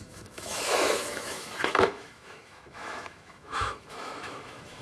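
A large wooden panel handled on a newspaper-covered workbench: a soft rustle of paper and board, then one sharp knock about two seconds in as the panel is set down.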